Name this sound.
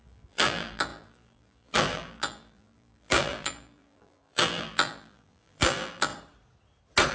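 hammer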